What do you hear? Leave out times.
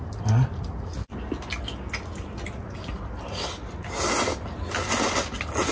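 Close-up eating sounds: slurping noodles and soup from a steel bowl, with chewing.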